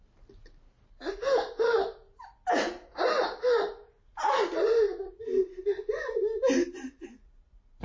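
A woman sobbing: broken, gasping cries in short bursts, running into a long wavering wail. An electric guitar comes in just before the end.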